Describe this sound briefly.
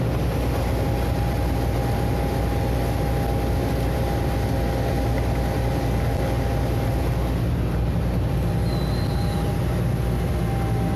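Hitachi Zaxis 130 amphibious excavator's diesel engine running steadily: a constant low drone with a steady higher whine over it.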